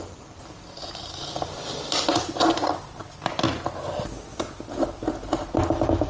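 Sheet vinyl lino flooring being handled and pushed into place: scattered crinkles and scrapes, busiest about one and a half seconds in and again near the end.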